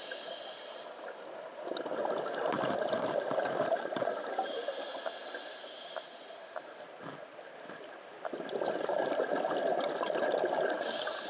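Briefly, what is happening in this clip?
Scuba diver breathing underwater through a regulator: each inhale is a hiss from the demand valve, and each exhale is a rush of bubbles.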